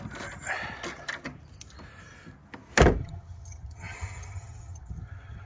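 A door being closed onto a newly fitted nightlatch and tried with its key: scattered key and latch clicks, with the door shutting in one loud bang about three seconds in.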